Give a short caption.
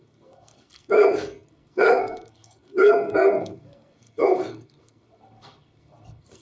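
A dog barking in a kennel building, single barks with echo trailing off each one.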